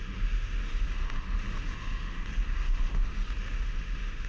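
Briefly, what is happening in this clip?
Wind buffeting the microphone in a steady low rumble, over the wash of sea water around a stand-up paddleboard.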